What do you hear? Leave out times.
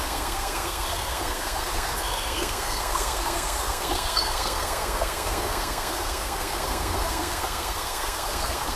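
Creek water running steadily over rocks, with scattered short, high bird chirps.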